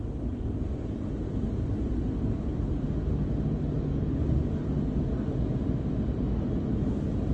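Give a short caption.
Steady low rumble of tunnel car wash machinery, heard from inside a car's closed cabin.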